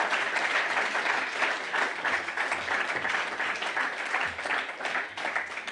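Audience applauding: steady, dense clapping that thins out near the end.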